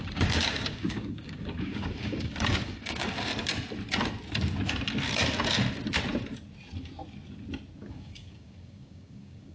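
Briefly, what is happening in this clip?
LEGO Technic plastic gears and chain links clattering as a hamster-driven running wheel turns them: a rapid rattle of many small clicks.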